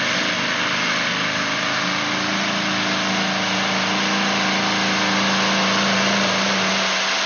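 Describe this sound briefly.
Modified pulling tractor engine running at full power while dragging a weight sled: a loud, continuous roar with a steady whine.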